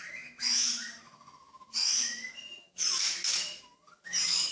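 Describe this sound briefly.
White-rumped shama singing.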